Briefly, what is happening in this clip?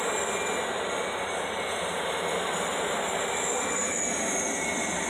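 Light aircraft's engine and propeller running steadily, heard inside the cockpit as the plane rolls along a gravel airstrip after landing, with a faint high whine that wavers in pitch.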